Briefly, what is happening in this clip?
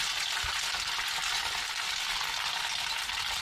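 Dungeness crab cakes sizzling and crackling in about an eighth of an inch of hot canola oil in a cast-iron skillet, a dense spitting hiss of tiny pops.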